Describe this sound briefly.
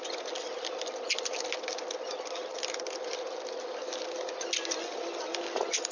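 Packing tape being pulled off a handheld tape dispenser and pressed onto cardboard, heard as scattered clicks, scrapes and short tearing sounds over a faint steady hum.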